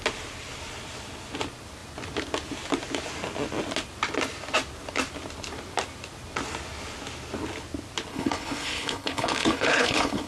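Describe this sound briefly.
Clear plastic zip bag of a Slime Smart Repair tyre repair kit crinkling and rustling as it is handled and unzipped, with scattered light clicks and taps.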